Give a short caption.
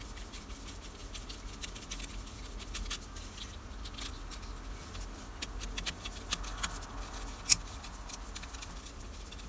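Small clicks and rustles of gloved hands handling wires at the terminals of a plastic switch-socket plate.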